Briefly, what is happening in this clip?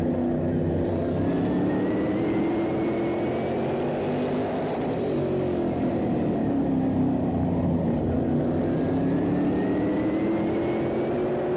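Modified race car engine heard from inside the cockpit at racing speed.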